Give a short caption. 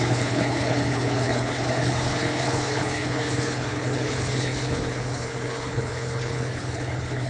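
Diesel engine of a white Case farm tractor running hard under load as it drags a weight-transfer pulling sled, a steady engine note with black smoke pouring from the stack.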